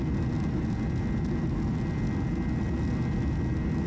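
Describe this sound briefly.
Boeing 737-800's CFM56-7B turbofan engines at takeoff power during the takeoff roll, heard from the cabin over the wing: a loud, steady rumble with a high, thin fan whine running through it.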